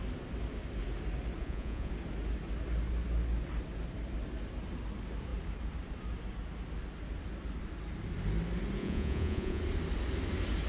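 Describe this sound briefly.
City street traffic: a steady rumble of cars.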